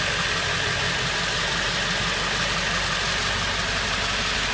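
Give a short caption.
Ford 7.3 L Power Stroke V8 turbo diesel running at a steady idle.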